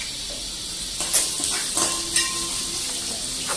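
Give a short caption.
Whole spices and green chillies sizzling in hot oil in an aluminium pot, a steady high hiss.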